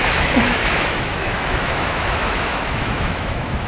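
Wind buffeting the microphone over the steady wash of shallow seawater at the shore.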